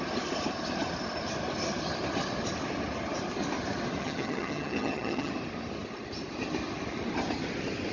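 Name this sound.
freight train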